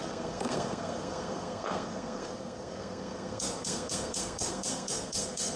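A kitchen knife set down on a plastic cutting board with a sharp knock, and a smaller knock a second later. Then a run of about ten sharp, evenly spaced clicks, about four a second, louder than the knocks.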